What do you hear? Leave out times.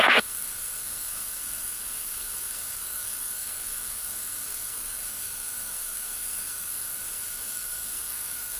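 Steady hiss on the cockpit audio feed with a faint constant high tone, with no engine sound coming through.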